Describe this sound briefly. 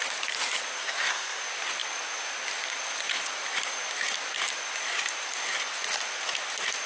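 Tropical forest ambience: a steady hiss with a continuous high-pitched insect tone, over scattered light clicks and crackles of twigs and leaf litter.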